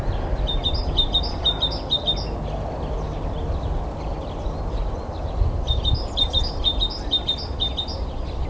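Great spotted woodpecker drumming on a power-line pole: one very fast roll of just under a second near the end, with a ringing tone to it. Before it, another bird sings two series of high, quick repeated notes over a steady low rumble.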